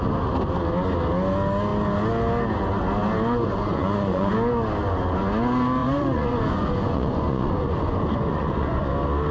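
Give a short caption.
Lynx RS 600 snowmobile engine running under way, its pitch rising and falling again and again as the throttle is opened and eased, over a steady rushing noise.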